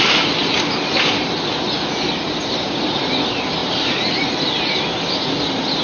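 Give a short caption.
Dawn birdsong: many small birds chirping and twittering over a steady faint background hiss.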